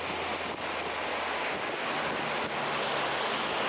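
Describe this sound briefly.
Steady rush of wind on the microphone and water noise from a moving boat.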